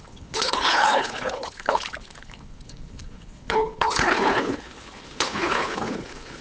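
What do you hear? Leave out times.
A long metal ladle stirring soaked rice into watery masala in a large metal pot.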